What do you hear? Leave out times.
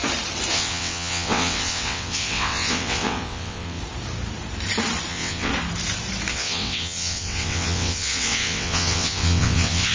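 Plastic packaging crinkling and rustling continuously as a black plastic mailer bag is torn open and plastic-wrapped rolls are handled.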